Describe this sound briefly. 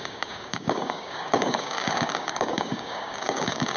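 Multi-shot aerial firework shells going off in quick succession: many sharp bangs from launches and bursts.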